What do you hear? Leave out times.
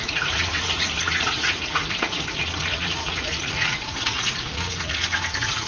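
Flour- and egg-coated chicken thigh pieces deep-frying in a pot of oil: a dense, steady crackling sizzle with many small pops.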